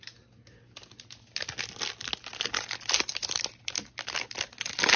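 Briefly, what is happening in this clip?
Plastic trading card pack wrappers crinkling and tearing as Topps Chrome hanger packs are ripped open, in busy spells of rustling with short lulls between.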